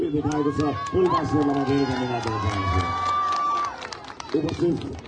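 A crowd cheering and shouting, with high drawn-out shouts and scattered hand claps through the middle, and a man's voice at the start and again near the end.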